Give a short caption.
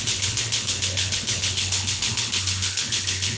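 Tattoo-removal laser firing a steady, even train of sharp snapping pulses against the skin.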